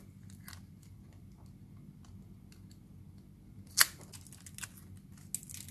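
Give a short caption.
Kapton heat-resistant tape being peeled off its roll, torn and pressed onto a circuit board.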